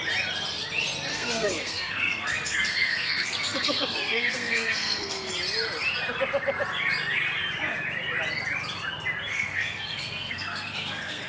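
Many caged songbirds, among them a white-rumped shama, singing over one another in a dense, unbroken chorus of chirps, trills and squawks. A few lower sliding calls come through between about one and a half and six and a half seconds in.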